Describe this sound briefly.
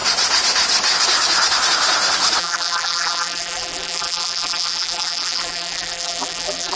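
Cotton swab rubbed quickly back and forth over drawing paper, blending graphite pencil shading: a faint, fast scratchy rubbing that breaks off briefly a few times.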